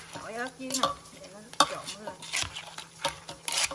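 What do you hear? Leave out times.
A white pestle pounding and pressing shredded green papaya and salted crab in a stainless steel bowl, used in place of a mortar, while a spoon tosses the salad: irregular knocks and clinks against the metal bowl with wet mashing between them.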